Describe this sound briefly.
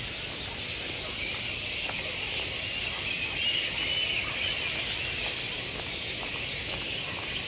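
A colony of flying foxes (large fruit bats) calling together.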